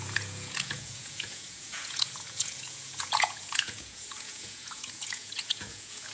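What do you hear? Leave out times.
A hand squeezing and kneading soaked pulp in a steel bowl of water: irregular wet squelches, drips and small splashes.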